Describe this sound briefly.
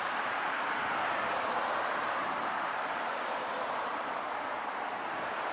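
Cars passing one after another on a wet road, their tyre hiss swelling and fading several times as each goes by. A faint steady high tone runs underneath.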